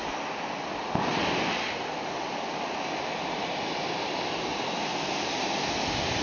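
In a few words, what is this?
jet engine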